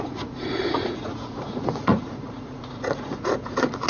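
Scissors trimming excess appliqué fabric close to a stitched line in an embroidery hoop: faint rubbing of cloth and a few quiet snips, the sharpest one about two seconds in.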